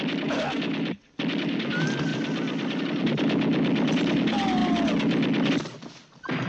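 Machine gun firing in long, rapid bursts from a wagon-mounted gun, as in a film soundtrack. The fire breaks off briefly about a second in and again near the end.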